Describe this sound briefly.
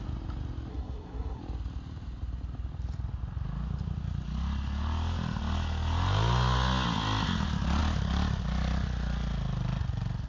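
Twin-shock trials motorcycle engine running at low speed, its throttle blipped in short wavering revs.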